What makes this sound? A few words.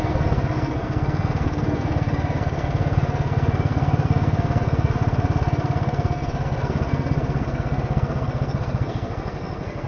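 motorcycle engine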